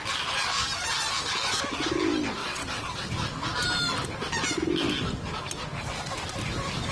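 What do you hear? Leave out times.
A greater flamingo colony calling: a continuous chorus of overlapping honks and chatter from many birds.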